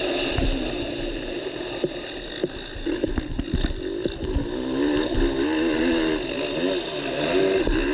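Motocross bike engine heard from the rider's own machine, its revs rising and falling as the throttle is worked through the corners. A few sharp knocks come through between about one and a half and four and a half seconds in.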